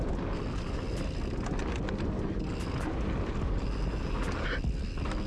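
Mountain bike riding fast downhill on a dirt trail: a steady rush of wind on the microphone and the rumble of knobby tyres on packed dirt, with frequent sharp clicks and rattles from the bike.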